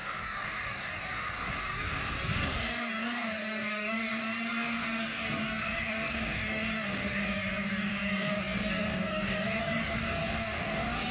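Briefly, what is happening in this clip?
Small drone's motors and propellers running.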